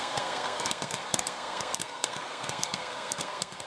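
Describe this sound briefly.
Hot-air popcorn maker running: its fan blows steadily while kernels pop and popped corn rattles around the plastic chamber.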